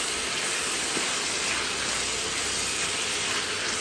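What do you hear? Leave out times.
Sliced chayote simmering in a wok under a glass lid, a steady hiss of boiling liquid.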